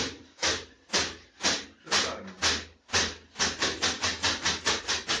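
Leafy bath brooms (veniki) swung and struck in a steady rhythm during a banya steaming, at about two strokes a second, quickening to about four a second from about three seconds in.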